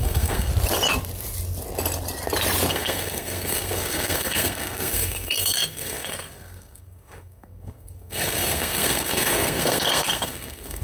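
Glass bottles clinking as rubbish is gathered into a plastic bag, with two sharp clinks, one about five seconds in and one about ten seconds in, amid rustling handling noise.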